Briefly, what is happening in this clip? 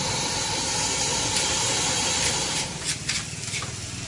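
Nasi goreng stir-frying in a wok over a gas burner: a steady hiss and sizzle with the metal spatula scraping and clanking against the wok.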